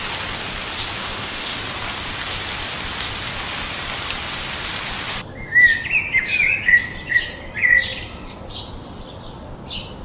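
Steady hiss of rain that cuts off abruptly about five and a half seconds in. It gives way to birds chirping, with many short, quick chirps.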